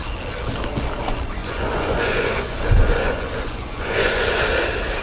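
Spinning reel working with a rattly, ratcheting sound while a hooked asp pulls against a bent rod, with a low bump about three seconds in.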